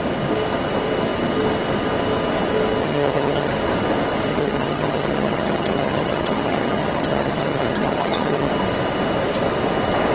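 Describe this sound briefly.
New York City Subway C train pulling out of a station and running through the tunnel, heard from inside the car.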